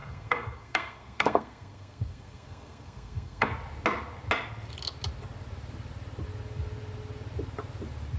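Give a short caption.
Hammer striking wood in four runs of three to six blows.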